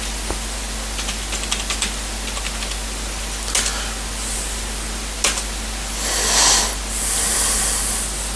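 Computer keyboard typing: a few light key taps, then two sharper keystrokes about a second and a half apart, followed by a short rustle. A steady low electrical hum runs underneath.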